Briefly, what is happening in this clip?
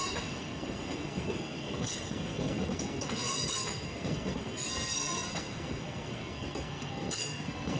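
Two coupled Class 323 electric multiple units running out through the station at low speed, with a steady rumble. Short high-pitched wheel squeals come again and again at irregular intervals, together with sharp clicks from the wheels over the rail joints and pointwork.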